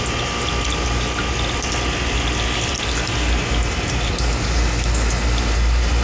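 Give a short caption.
Water from small floating solar fountain jets splashing and trickling back onto an aquarium's surface in a steady patter of fine drips, with a low rumble underneath.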